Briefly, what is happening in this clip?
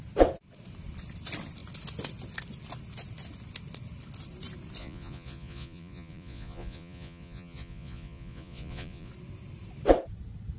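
Night insects trilling.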